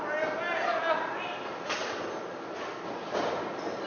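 Shouting voices, then two sharp smacks from wrestlers in the ring, about two and three and a half seconds in.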